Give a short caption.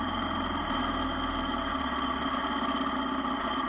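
ATV engine running steadily at low trail speed, heard from on board, its pitch barely changing.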